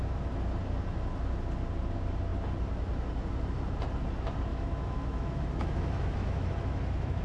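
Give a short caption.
City street traffic heard from a bicycle riding along the road, a continuous rush with a steady low rumble underneath.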